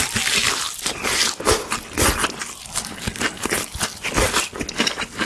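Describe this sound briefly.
Close-miked eating of fried chicken: the crisp breaded crust crunching and crackling under the teeth, with chewing, in a dense run of irregular crackles.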